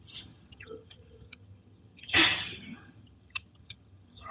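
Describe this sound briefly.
Scattered soft clicks and rustles of small handling noises.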